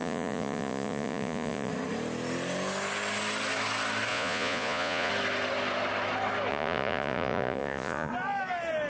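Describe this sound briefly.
Turbocharged first-generation Chevrolet Camaro drag car idling with a steady low rumble.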